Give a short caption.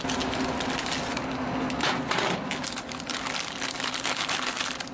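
Plastic instant-ramen wrappers and seasoning sachets crinkling and crackling as they are torn open and handled, with a steady low hum underneath.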